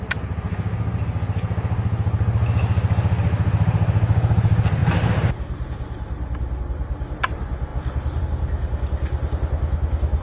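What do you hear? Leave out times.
Steady low engine rumble with a fine rapid pulse and a few faint clicks.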